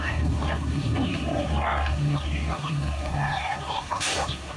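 A flock of four-week-old black Australorp and barred Plymouth Rock chicks peeping and clucking, many short high falling chirps overlapping, over a low steady hum. A sharp click cuts in about four seconds in.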